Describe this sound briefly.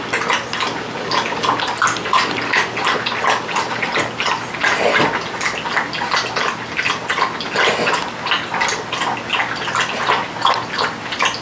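Miniature Pinscher lapping water from a stainless steel bowl.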